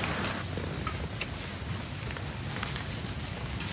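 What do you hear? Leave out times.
Chorus of night insects, crickets among them, trilling steadily in several high-pitched layers.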